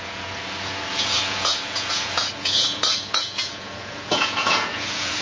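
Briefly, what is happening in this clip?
Wok cooking in a restaurant kitchen: three short runs of quick metal clicks from a ladle against the wok or bowls.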